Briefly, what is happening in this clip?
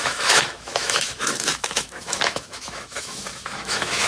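Brown paper padded mailer being torn open by hand: irregular bursts of paper crinkling and ripping as the tear strip is pulled, with short pauses between.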